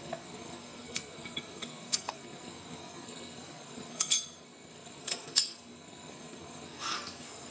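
Scattered metallic clinks and knocks of a hand wrench on the steel jaws of a large lathe faceplate chuck as the jaws are adjusted to true up a flange, the loudest about four seconds in. A steady machine hum runs underneath.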